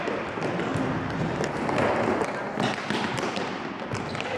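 Futsal ball being kicked and bouncing on a hard indoor court: several sharp knocks, mostly in the second half, over steady background noise.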